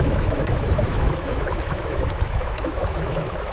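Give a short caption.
Wind buffeting the microphone and water gurgling along the hull of a small sailing skiff under way in light air.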